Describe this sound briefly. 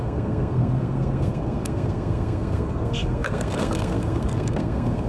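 Steady background traffic noise, with a few sharp handling clicks and knocks.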